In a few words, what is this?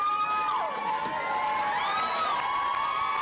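crowd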